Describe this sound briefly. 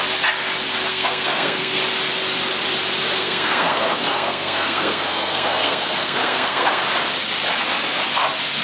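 Car-wash pressure-washer wand blasting water onto a pickup truck's bare steel frame and underside: a loud, steady hiss of spray over a low steady hum.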